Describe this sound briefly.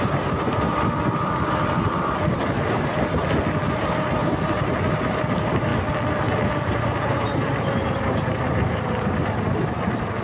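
Motorcycle engine running at cruising speed under steady wind and road noise, heard from the rider's seat, with a faint whine that drifts slowly up and down in pitch.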